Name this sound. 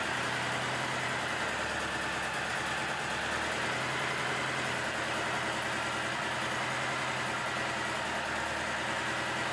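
motorcycle engine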